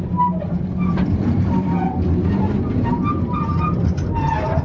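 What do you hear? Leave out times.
Small coal-mine trolley train running on its rails: a steady low rumble and rattle with scattered clicks, over it wavering high-pitched metal squeals from the wheels on the track.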